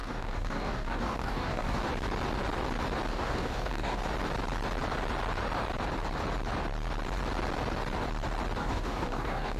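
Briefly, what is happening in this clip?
Wind buffeting the microphone, loud and steady, with the most weight in the deep low end.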